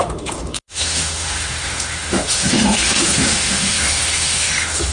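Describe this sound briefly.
Kitchen handling sounds: clicks and rustles of a food packet and a bowl, and oat milk poured over rolled oats, with stretches of running water.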